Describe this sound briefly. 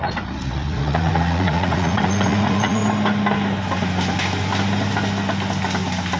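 Caterpillar D6R XL bulldozer's diesel engine working.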